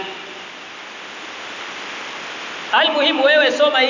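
A steady, even hiss fills a pause in a man's speech into a microphone, and his voice resumes about three seconds in.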